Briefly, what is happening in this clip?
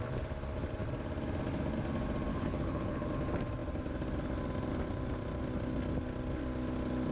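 Vespa PX80's two-stroke single-cylinder engine, fitted with a DR 136 cylinder kit, running under way with wind rushing over the microphone.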